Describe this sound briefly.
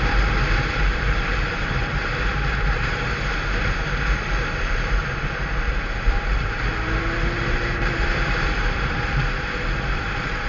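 Peugeot Vivacity 50cc scooter engine running steadily while riding, with heavy wind noise on the microphone. The scooter is derestricted through its variator and changed rollers.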